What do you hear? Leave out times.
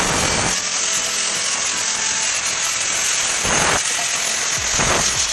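Electric angle grinder cutting galvanized sheet steel, its disc throwing sparks.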